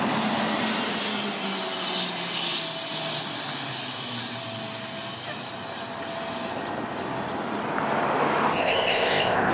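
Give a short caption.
Road vehicles passing by.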